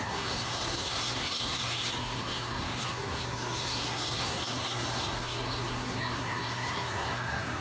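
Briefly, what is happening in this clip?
Rooster crowing.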